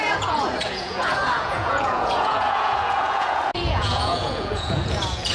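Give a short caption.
A basketball bouncing on a hardwood gym floor during play, with players' voices calling out, heard in a large indoor sports hall.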